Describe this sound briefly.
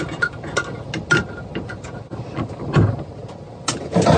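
Irregular light metal clicks and taps as a 1950s GE desk fan's blade and wire guard are handled and fitted together during reassembly.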